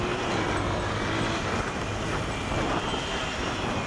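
Honda CG 125's single-cylinder four-stroke engine running steadily while the motorcycle is ridden, heard with wind noise on the helmet or handlebar camera microphone.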